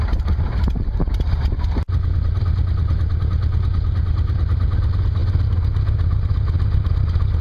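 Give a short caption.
Aeronca Champ's 90 hp Continental four-cylinder engine running steadily at low, idle-to-taxi power, heard from inside the cockpit.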